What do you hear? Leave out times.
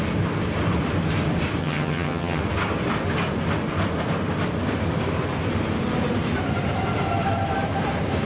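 Freight train of loaded steel-coil wagons rolling past, the wheels clicking in a fast steady clickety-clack over the rail joints, with a brief faint squeal now and then.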